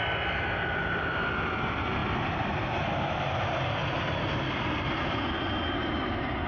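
Boeing 777-200ER's Rolls-Royce Trent 800 engines screaming at takeoff power as the jet lifts off and climbs away. A loud, steady jet noise with a faint whine that drops a little in pitch in the first couple of seconds; it is loudest in the middle and eases toward the end as the aircraft moves away.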